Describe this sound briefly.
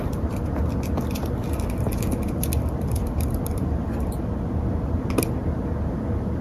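Light rustles and small ticks of a feather wand cat toy being flicked and dragged over a woven cloth bedspread, coming in small clusters.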